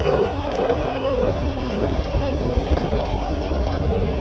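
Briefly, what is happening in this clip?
Motorcycle engine running steadily at road speed, with wind rushing over the microphone; the sound grows slightly louder as the bike speeds up.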